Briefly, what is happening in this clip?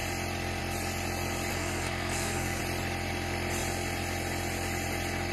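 Air compressor running steadily, feeding an air-powered paint spray gun whose hiss comes and goes with the spray strokes.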